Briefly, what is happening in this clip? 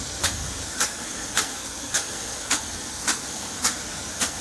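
Hose-reel irrigator's sprinkler gun spraying water over an onion field.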